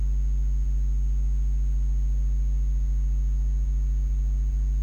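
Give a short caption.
Steady low electrical mains hum picked up by the recording setup, with a faint high-pitched whine above it and a few faint ticks now and then.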